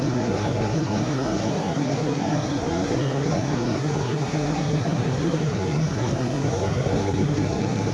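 Diesel railcar engine running with a steady low hum, heard from inside the passenger cabin as the train moves slowly through a station; the pitch shifts slightly about three seconds in.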